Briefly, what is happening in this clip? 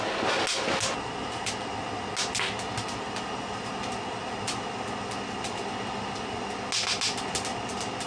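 Freshly lit wood fire in a small sheet-steel tent stove, crackling and popping irregularly.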